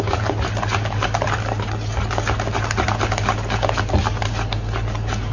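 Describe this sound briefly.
Wire whisk beating pancake batter in a bowl.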